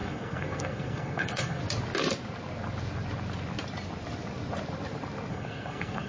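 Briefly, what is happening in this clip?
Soup simmering in a stainless steel pot with a steady low hiss, while a steel ladle knocks and clinks against the pot and vegetable pieces are dropped in.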